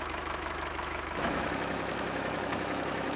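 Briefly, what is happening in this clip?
A motor running steadily, like a small engine idling, its pitch and tone changing abruptly several times.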